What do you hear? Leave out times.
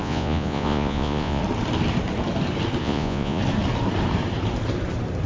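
Steady rumble of a rail vehicle, a tram or train, running close by.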